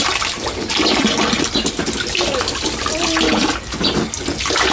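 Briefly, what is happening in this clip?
Water spraying and running into a shallow inflatable paddling pool, with uneven splashing as a child wades through the water.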